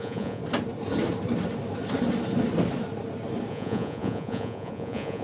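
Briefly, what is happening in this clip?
Kumamoto City Tram 8800-series streetcar running, heard from inside the car: a steady hum and rumble.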